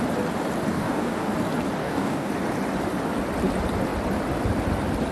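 Shallow rocky mountain stream rushing and splashing over boulders and small cascades in a steady wash of water.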